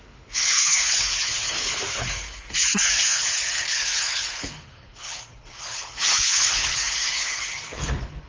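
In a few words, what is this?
water spray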